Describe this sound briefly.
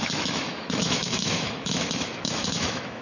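Aerial fireworks shells bursting overhead.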